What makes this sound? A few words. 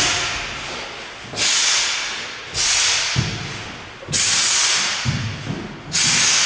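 breathing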